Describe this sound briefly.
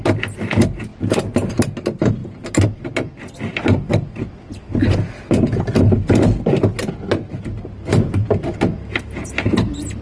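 Irregular metallic clanks, taps and scrapes of a screwdriver and loose metal parts being worked against a car's rear-seat frame and floor pan, with a few squeaks of metal rubbing.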